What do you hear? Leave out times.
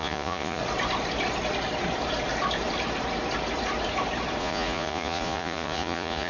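Home fish aquarium's water running steadily over a steady low hum.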